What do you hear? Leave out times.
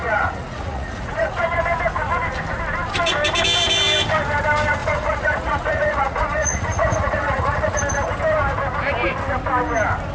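Busy street ambience: many voices talking at once over traffic rumble.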